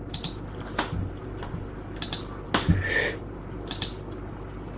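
A handful of faint, scattered clicks of a computer mouse and keyboard against near silence.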